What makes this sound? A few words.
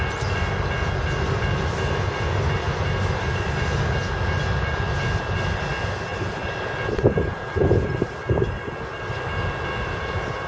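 diesel locomotive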